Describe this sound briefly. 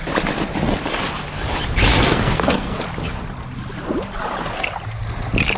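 Wind buffeting the microphone over surf on a beach, with a few short knocks and clicks.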